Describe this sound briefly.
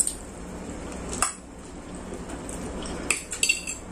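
Metal fork clinking and scraping against a ceramic plate of noodles.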